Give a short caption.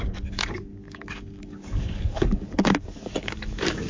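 Clicks and knocks of a clear plastic tackle box being opened and handled while lures are picked out. Behind them runs a steady low motor hum that shifts pitch and drops out a few times.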